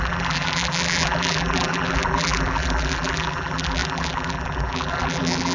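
City street traffic heard from a moving bicycle: a steady low engine hum from nearby motor vehicles under a constant rush of road and wind noise, cutting off abruptly at the end.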